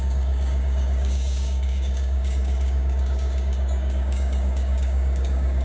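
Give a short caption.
Diesel locomotives of CN freight train 450, led by CN 8925, passing close at departure: a loud, steady low engine rumble, with the train horn sounding.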